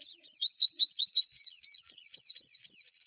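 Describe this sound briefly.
White-eye (pleci) singing in two long bouts of fast, high, downward-sliding notes.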